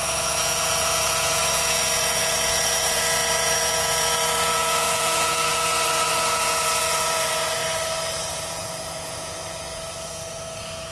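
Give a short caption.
Scale radio-controlled AS350 model helicopter in flight: a steady high whine with rotor noise.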